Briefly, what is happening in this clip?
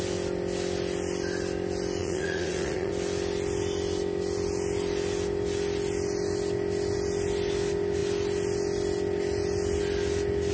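Compressed-air spray gun spraying wood finish, a steady hiss over the steady hum of the air compressor.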